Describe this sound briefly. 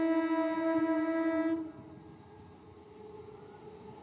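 Electric multiple unit (EMU) suburban train.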